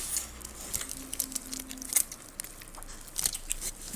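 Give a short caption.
Close-up chewing and crunching of puffed rice (murmura) mixed with ghugni, eaten by hand, with many small crackles and clicks. Fingers rustle through the food.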